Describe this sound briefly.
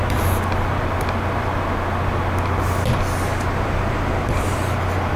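A few faint computer mouse clicks over a steady low hum.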